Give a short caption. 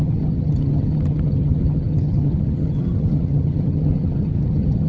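Jet airliner cabin noise during the landing approach with flaps extended: a steady, loud rumble of engines and rushing air heard from a window seat, with a faint steady hum above it.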